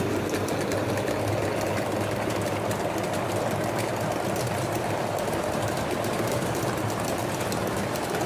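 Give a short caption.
HO scale model train running along the track: a steady small-motor whir with many quick, irregular clicks of the wheels over the rails.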